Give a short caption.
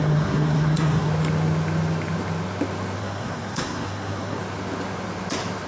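Sparse small clicks and taps of a screwdriver and fingertips on the internal screws and metal brackets of an opened iPhone 7 Plus, about half a dozen spread out.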